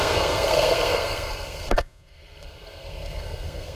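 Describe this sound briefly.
Steady rush of surf along a beach.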